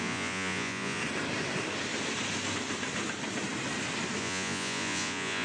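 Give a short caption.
Florida East Coast freight cars rolling past close by: a loud, steady rumble of steel wheels running on the rails.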